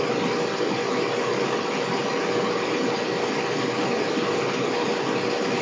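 Steady background hiss with a faint constant hum, the noise floor of a voice-over microphone, with no other sound.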